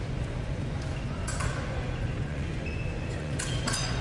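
Fencing blades striking each other: a sharp metallic clink about one and a half seconds in, then a quick run of ringing clinks near the end, over a steady low hum.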